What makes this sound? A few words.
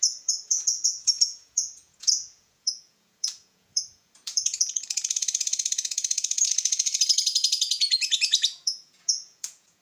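lovebird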